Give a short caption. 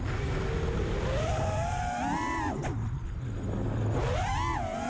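Brushless motors and propellers of a 5-inch FPV freestyle quadcopter whining, the pitch swooping up and falling back several times as the throttle is punched and eased, over a steady low rumble of wind on the onboard camera.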